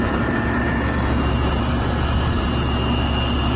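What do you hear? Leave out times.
2001 York central air conditioner's outdoor condensing unit running: the steady rush of air from the condenser fan over a low steady hum.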